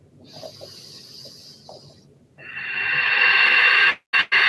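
A person breathing deeply: a faint inhale, then about two and a half seconds in a long, loud hissing exhale that breaks up into short choppy bits near the end.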